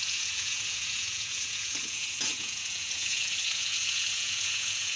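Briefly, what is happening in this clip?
Crickets frying in hot oil, sizzling steadily as they toast crisp.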